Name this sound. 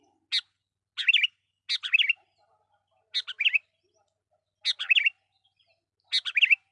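bulbul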